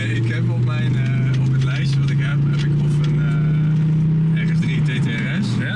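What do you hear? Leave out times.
Volvo C30 T5's turbocharged five-cylinder petrol engine heard from inside the cabin under acceleration.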